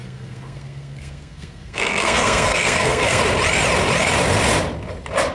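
Electric drill boring through a metal flat bar. It starts about two seconds in and runs for nearly three seconds with a wavering squeal, then gives two short bursts near the end.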